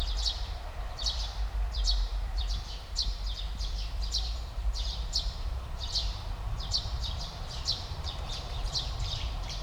all the mornings of the ... - aug 10 2013 saturday 10:07